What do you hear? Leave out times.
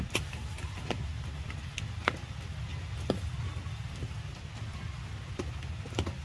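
Rain falling, with scattered sharp ticks of single drops striking close by at irregular intervals over a steady low rumble.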